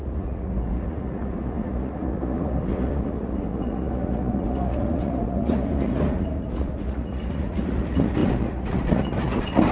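City tram running past with a steady rumble and a faint whine from about four and a half to seven and a half seconds in.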